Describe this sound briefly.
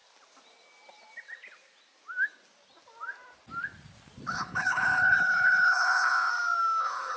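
Short, rising whistled notes repeated again and again, a chicken keeper's whistle calling free-range hens into their coop.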